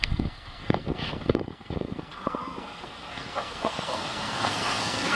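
Wind buffeting the microphone in low thumps, then the hard plastic wheels of Little Tikes Cozy Coupe ride-on toy cars rolling over artificial grass as they are pushed, the rolling noise growing louder as the cars come close.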